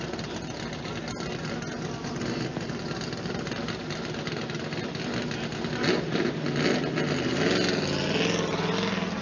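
NASCAR stock car V8 engine running through a pit stop, getting louder and revving from about five and a half seconds in as the car starts to pull away, over a steady din of engines.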